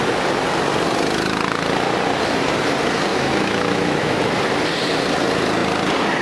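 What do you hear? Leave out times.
Go-kart engines running continuously on an indoor track, a steady noise that echoes through the hall.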